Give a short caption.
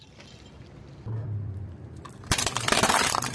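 Car tyre rolling over and crushing bowls, plates and plastic cups.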